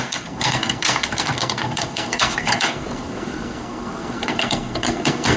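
Screwdriver tightening the mounting screws of a CPU cooler: irregular runs of small sharp clicks of metal on metal and plastic, in two bursts with a short quieter pause between.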